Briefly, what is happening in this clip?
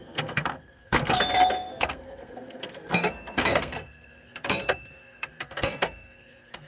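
Williams Fun Fest electromechanical pinball machine working: coils and relays click and clatter in irregular bursts, about a dozen, some leaving a brief metallic ring.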